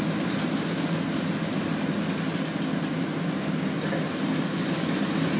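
Steady low drone of a Nishitetsu city bus heard from inside the cabin: engine and running noise.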